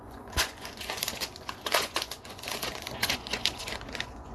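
Foil wrapper of a Panini Prizm trading card pack crinkling and tearing as the pack is opened: a run of irregular crackles and sharp rips.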